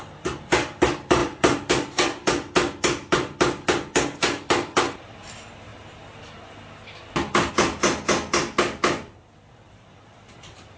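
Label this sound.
hammer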